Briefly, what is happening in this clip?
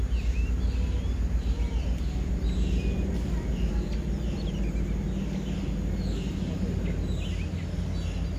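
Small birds chirping and singing in many short, quick-bending calls, over a steady low background rumble. Leaves rustle and crunch as a Malayan tapir pulls at and chews a leafy branch.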